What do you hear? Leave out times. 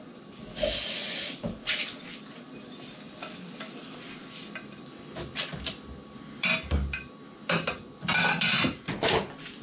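Dishes and cutlery clinking and knocking at a kitchen sink as they are washed and dried by hand.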